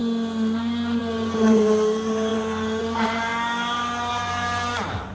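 Cordless oscillating multi-tool (Milwaukee M18) with a cold knife blade running as it cuts through the adhesive bond holding the panoramic roof glass: a steady buzzing whine whose pitch wavers slightly. It is switched off about five seconds in and winds down with a falling pitch.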